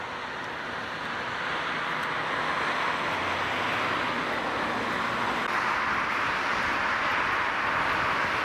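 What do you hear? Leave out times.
A passing vehicle.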